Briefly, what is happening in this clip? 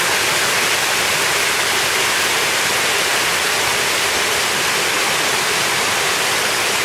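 Small waterfall, with thin streams of water splashing down a moss-covered rock face.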